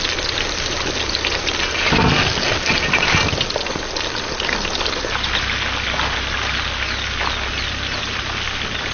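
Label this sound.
deep frying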